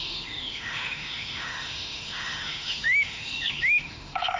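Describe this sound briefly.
Forest ambience of songbirds chirping and singing in bouts of quick, high, sweeping notes over a faint steady background hiss.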